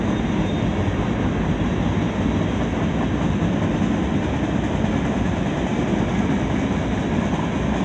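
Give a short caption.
Empty centerbeam lumber flatcars of a freight train rolling past, a steady rumble of steel wheels on the rails.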